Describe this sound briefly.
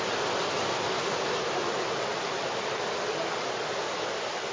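Ocean surf breaking on the shore.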